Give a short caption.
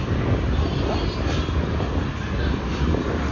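Urban street ambience: a steady low rumble of traffic and city noise, with faint distant voices.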